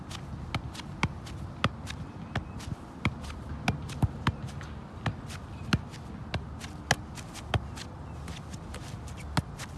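Soccer ball being juggled: a run of dull thuds from foot and knee touches on the ball, about two a second in a fairly even rhythm.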